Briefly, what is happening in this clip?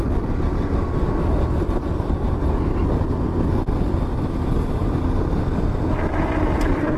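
Racing go-kart engine running hard under the driver.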